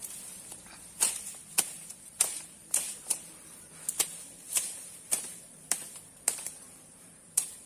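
Dry sticks and brush cracking and snapping underfoot and by hand in dense undergrowth: a run of sharp cracks about two a second, over a steady high hiss.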